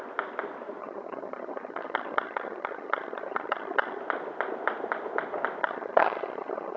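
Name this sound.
firecracker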